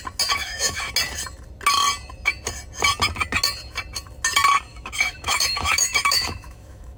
metal on metal
hitting a small metal bowl in various ways with a metal bar